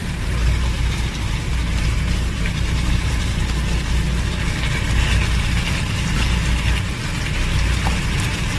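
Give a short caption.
Hot cooking oil sizzling steadily in a karahi around frying chicken pieces and halved tomatoes.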